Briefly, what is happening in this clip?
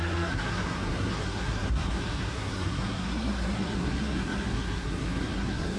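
Volkswagen Golf R's turbocharged four-cylinder engine idling steadily, a constant low hum.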